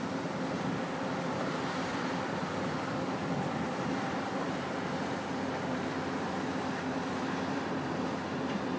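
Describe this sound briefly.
Diesel engines of a McCloskey mobile crushing plant and a Doosan DX225LC tracked excavator running steadily under load, with rubble rattling through the machine. A few sharp knocks of stone stand out.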